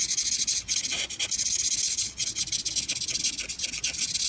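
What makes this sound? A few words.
marker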